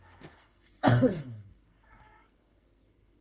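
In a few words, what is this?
cough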